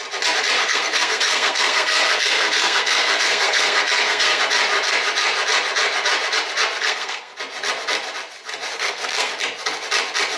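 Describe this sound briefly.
Coping saw with a thin, fine blade cutting the cope along the profile of primed MDF base trim, in fast rasping strokes.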